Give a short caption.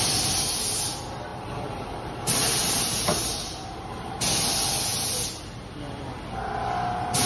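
Pneumatic press of a semi-automatic paper boat-tray forming machine cycling.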